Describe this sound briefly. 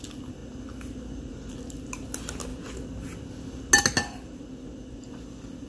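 Metal spoon clinking against a ceramic cereal bowl.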